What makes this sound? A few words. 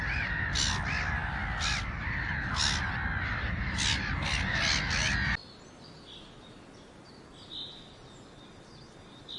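gull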